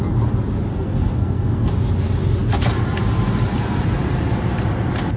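Car driving at road speed on a highway: steady engine and tyre rumble, with a couple of faint ticks about two and a half and four and a half seconds in.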